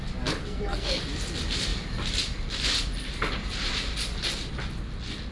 金城二路, East Dist., Hsinchu City - Mahjong
A group of people are playing mahjong, traffic sound, Binaural recordings, Sony PCM D100+ Soundman OKM II